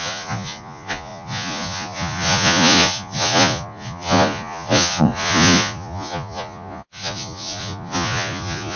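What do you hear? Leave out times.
Handling noises of a craft piece: hands rubbing and pressing sisal rope onto a jug covered in wooden popsicle sticks.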